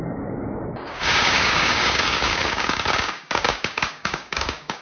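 A string of firecrackers going off. A muffled rumble fills the first second, then a dense, rapid crackle sets in. From about three seconds in it breaks up into separate sharp bangs.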